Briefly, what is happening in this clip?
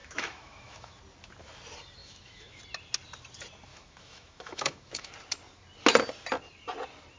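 Metal hand tools (spanners and a socket ratchet) clinking and knocking as they are handled and set down in a car's engine bay.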